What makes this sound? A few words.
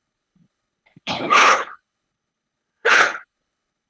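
breathing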